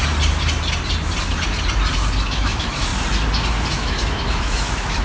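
Steady low rumble of street traffic, with many short, high bird chirps over it.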